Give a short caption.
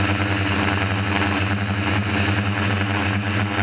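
DJI F450 Flame Wheel quadcopter's four brushless motors and propellers buzzing steadily in a hover, heard from the GoPro mounted on the drone's frame.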